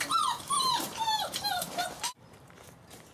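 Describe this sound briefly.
German Shorthaired Pointer puppy, about five weeks old, whimpering.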